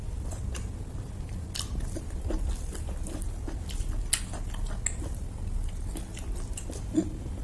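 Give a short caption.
A person chewing and biting food, with scattered crisp crunches.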